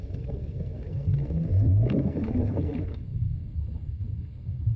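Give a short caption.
Underwater sound: a hookah diver's exhaled air bubbling and crackling over a constant low rumble.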